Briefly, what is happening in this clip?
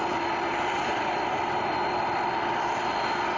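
Boeing 747-400 freighter's four turbofan engines running at taxi thrust: a steady jet rush with a held low hum and a high whine over it.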